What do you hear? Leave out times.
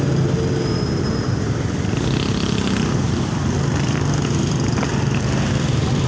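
Motorcycle engine running in slow, congested traffic: a steady low drone, with the noise of the cars, trucks and other motorcycles around it.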